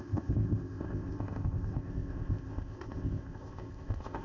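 Wind buffeting the microphone and water sounds around a kayak, with scattered small knocks, and a steady low hum that sets in about half a second in and holds.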